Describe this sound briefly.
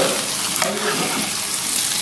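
An egg omelette sizzling and frying in hot oil in a pan, with a steady hiss.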